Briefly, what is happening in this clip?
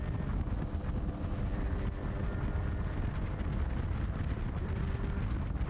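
Heavy wind buffeting on the microphone over a Yamaha two-stroke twin motorcycle engine under way at road speed.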